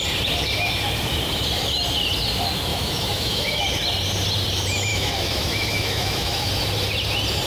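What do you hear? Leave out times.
Many small birds chirping and singing at once in a birch forest: a dense, faint chorus of short calls and trills, over a low steady hum.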